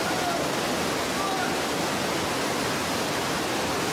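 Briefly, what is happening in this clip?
Steady rush of falling water, like a waterfall, with faint distant voices.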